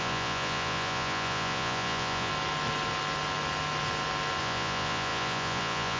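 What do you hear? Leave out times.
Steady electrical hum with hiss and several constant high tones, unchanging throughout, with no other sound.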